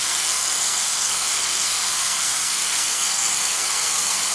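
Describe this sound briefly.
Steady loud hiss of a truck-mounted carpet cleaning wand spraying hot water into the carpet and sucking it back up, with a few brief breaks.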